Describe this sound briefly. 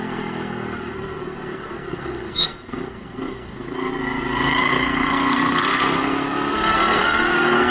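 Romet Ogar Caffe 125's small single-cylinder engine revving up with rising pitch, easing.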